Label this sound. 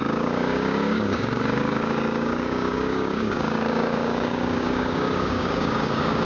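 motorcycle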